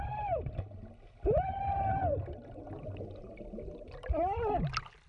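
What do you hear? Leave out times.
Underwater sound picked up by a camera in a waterproof housing: about six short, muffled, voice-like cries, each rising and falling in pitch, from divers calling out through their snorkels, over a steady low water rumble.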